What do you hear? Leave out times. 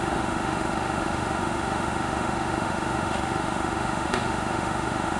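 MAX AK-7000AII air compressor running steadily.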